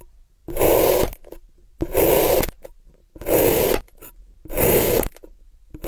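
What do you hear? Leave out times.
A ceramic knife slicing through a block of compressed China clay, one crunchy, scraping cut after another at a steady pace, about a dozen cuts, some ending in a light tap of the blade on the board.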